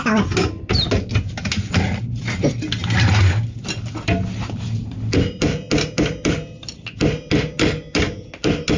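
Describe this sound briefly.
A series of short metallic knocks and clicks.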